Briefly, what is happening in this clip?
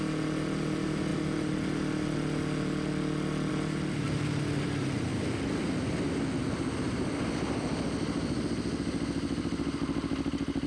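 Kawasaki Ninja 250R's parallel-twin engine running at a steady cruise with wind rushing past the helmet.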